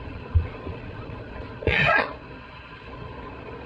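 A single short, sharp burst of breath from a person, about two seconds in, against quiet room tone.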